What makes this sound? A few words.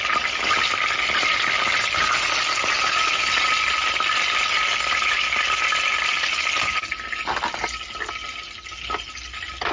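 frying food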